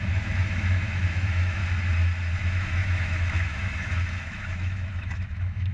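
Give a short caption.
Boat motor running under way, its pitch rising and falling several times with the throttle.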